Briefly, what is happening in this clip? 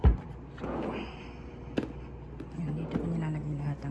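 Kitchen handling sounds over a steady low hum.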